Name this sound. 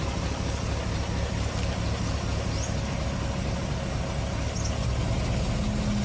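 truck engine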